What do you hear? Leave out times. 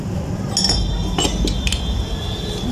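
Scattered sharp metallic clinks and taps as a steel pipe wrench and an adjustable wrench are handled and set against a three-quarter-inch brass ball valve, over a steady low hum.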